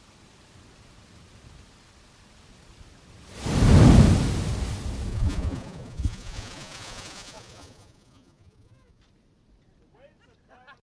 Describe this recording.
Blowholes recorded from nearby Minidisc Recorder